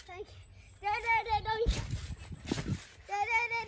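A child's high-pitched voice calling out twice in drawn-out syllables, with two low thuds of feet on a trampoline mat between the calls.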